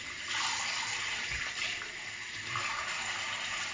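Bathroom tap running into a sink, with uneven splashing as a freshly shaved face is rinsed with water.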